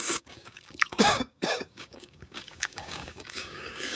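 Eating sounds of a man eating rice by hand: a run of short, noisy chewing and smacking sounds, with a short, loud throat sound like a cough a little after a second in.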